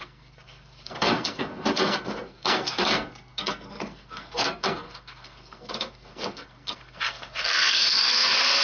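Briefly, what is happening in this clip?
A hammer striking red-hot steel on an anvil.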